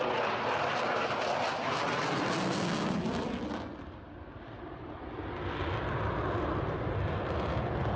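Jet engine noise of an F-16 fighter flying overhead during an aerobatic display. The sound dips briefly about three and a half seconds in, then swells again with a deep rumble.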